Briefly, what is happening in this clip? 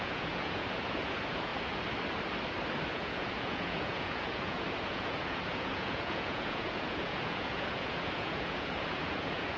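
Small glacial meltwater stream and waterfall running over rocks: a steady, even rush of water.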